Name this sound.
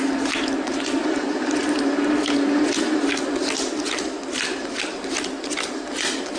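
playing cards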